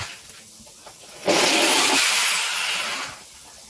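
Corded electric drill run in one burst of about two seconds, starting about one and a half seconds in, then stopping. A brief short noise comes right at the start.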